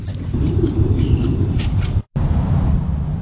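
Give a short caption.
Insects trilling steadily as a thin high tone over a low, steady rumble.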